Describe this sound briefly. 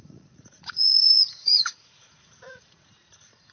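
Infant long-tailed macaque calling.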